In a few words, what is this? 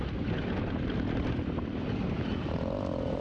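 motorcycle engine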